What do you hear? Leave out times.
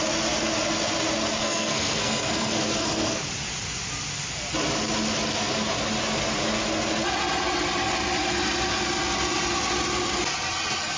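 Five-axis gantry CNC machining center's spindle and cutter milling an expanded polystyrene foam block: a steady cutting hiss with the spindle's whine over it, stepping louder and softer a few times.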